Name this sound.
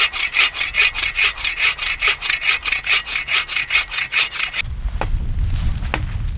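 hand saw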